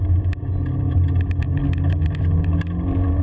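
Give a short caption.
A 4x4's engine heard from inside the cab while driving a rough gravel track.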